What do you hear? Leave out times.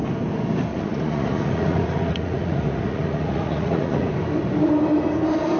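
KiHa 110-series diesel railcar running through a tunnel, heard from inside at the front: a steady rumble of engine and wheels on the rails.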